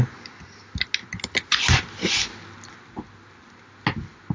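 Scattered clicks and taps of a computer keyboard and mouse: a quick run of taps about a second in, one louder click near two seconds followed by a short soft hiss, and a few more clicks near the end.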